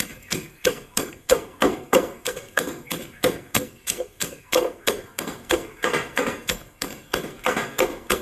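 Pestle pounding garlic and red chilies in a mortar, crushing them to a paste: a steady run of sharp knocks, about three a second.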